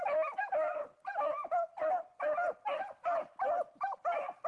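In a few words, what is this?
beagle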